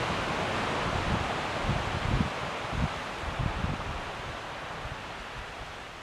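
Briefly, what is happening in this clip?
Wind gusting through the undergrowth and buffeting the microphone with low rumbles.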